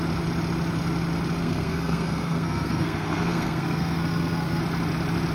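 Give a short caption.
Heavy diesel truck engine running at a steady idle, an unchanging low drone.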